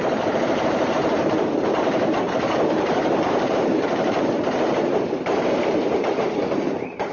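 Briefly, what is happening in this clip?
Sustained automatic gunfire: dense, nearly unbroken rapid shots.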